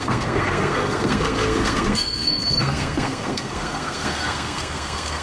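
Restored 1905 BC Electric interurban streetcar rolling slowly past on steel wheels, rumbling and clacking with scattered knocks from the wheels. A brief high squeal sounds about two seconds in.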